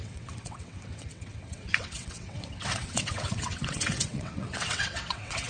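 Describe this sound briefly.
Water splashing, sloshing and trickling as a wet fishing net is hauled by hand out of shallow pond water, in irregular splashes.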